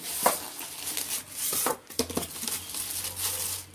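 Styrofoam packing pieces and plastic wrap rustling and crinkling as a sandwich maker is unpacked, with several light knocks against the counter, the loudest right at the start.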